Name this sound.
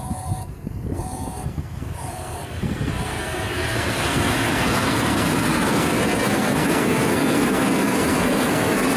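freight train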